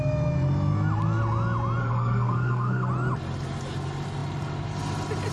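Fire engine sirens with a low engine rumble underneath. A slow wailing siren rises and falls throughout, and a faster yelping siren sweeps about three to four times a second. The rumble and the yelp stop about three seconds in, leaving a quieter wail.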